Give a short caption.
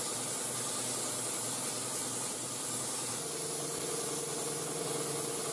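Gravity-feed air spray gun hissing steadily as it sprays clear coat.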